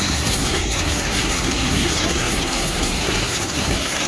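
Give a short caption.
Freight train of open wagons running through floodwater covering the track: a steady loud rushing of water thrown up by the wheels mixed with the rumble of the wagons.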